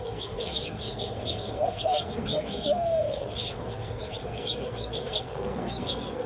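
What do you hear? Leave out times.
Birds calling: rapid high chipping notes throughout.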